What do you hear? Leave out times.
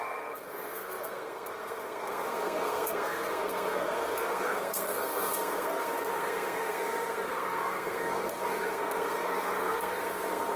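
A BLACK+DECKER BV3600 12-amp corded electric blower-vac running steadily in vacuum-mulcher mode, with its collection bag on. It makes a steady motor whine with one constant high tone. Occasional crackles come through as debris is sucked off wet ground and mulched.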